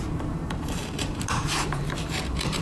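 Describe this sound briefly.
Hand tools rasping and shaving wood in a violin maker's workshop.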